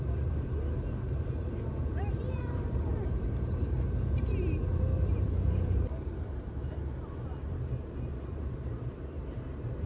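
Inside a Mears Connect motorcoach: steady engine and road rumble at speed, easing off about five and a half seconds in as the bus slows. Faint passenger chatter runs underneath.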